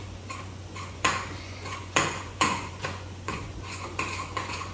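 A small spoon clicking against the side of a bowl while stirring thick, sticky glue-and-borax slime: light, fairly even clicks about two to three a second, with a few sharper ones in the middle.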